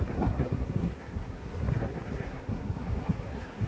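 Wind rushing and buffeting the microphone on the open upper deck of a moving bus, with a low, uneven rumble.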